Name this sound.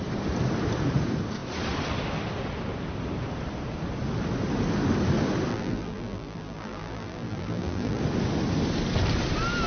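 waves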